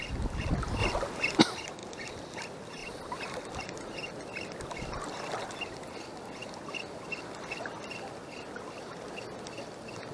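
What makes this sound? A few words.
fishing reel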